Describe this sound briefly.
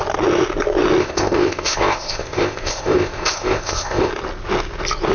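Teeth biting and chewing through a lump of blue-tinted frozen ice in close-up, a run of sharp, brittle crunches with a couple of short pauses between bites.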